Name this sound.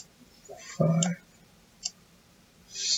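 computer mouse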